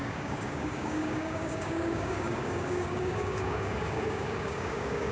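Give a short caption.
MTR M-train electric multiple unit heard from inside the car as it accelerates out of an underground station: the traction motors whine in a pitch that rises steadily throughout, over a constant loud rumble of wheels and running noise.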